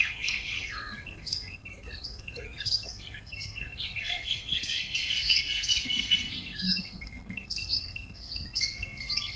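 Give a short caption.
Small birds chirping, with many short, high calls overlapping throughout and a faint steady high tone beneath them.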